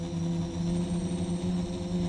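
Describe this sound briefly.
Electric motors and propellers of an FPV quadcopter running steadily, heard from a camera mounted on its frame, a constant multi-toned hum. A low, flickering rumble of wind on the microphone runs beneath it.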